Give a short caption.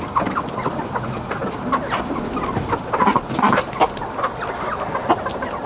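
A small flock of chickens clucking on and off in a wire run.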